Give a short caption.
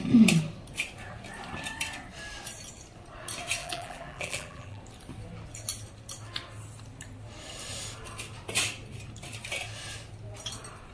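Eating by hand from steel plates and a steel bowl: scattered light clinks and taps of steel dishware with soft eating noises over a low steady hum.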